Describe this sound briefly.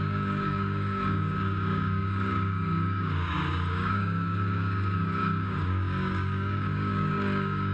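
DJI Phantom quadcopter's motors and propellers running with a steady whine, heard from the GoPro on the drone itself.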